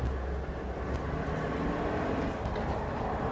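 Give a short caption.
Suzuki Jimny being driven, its engine running steadily with a deep continuous road rumble.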